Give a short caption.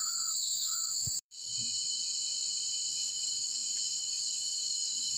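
Steady high-pitched chorus of crickets and other night insects.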